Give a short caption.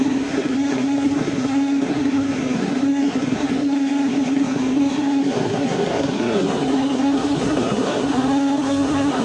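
An engine running steadily at constant speed: an even drone with a steady hum.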